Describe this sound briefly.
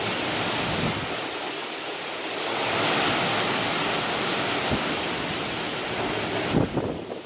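Hurricane-force wind gusting and buffeting the microphone, with a steady rushing noise that swells and eases.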